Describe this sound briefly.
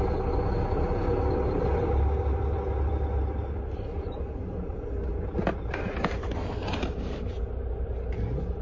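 A semi truck's engine running at low speed, heard from inside the cab as a steady low drone while the truck creeps forward.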